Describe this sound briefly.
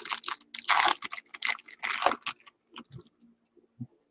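Trading cards and their packaging being handled.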